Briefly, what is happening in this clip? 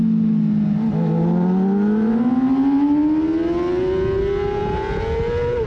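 Sport bike's inline-four engine heard onboard at racing speed.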